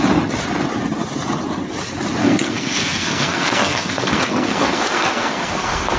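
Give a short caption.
Steady hiss of boards sliding over groomed snow.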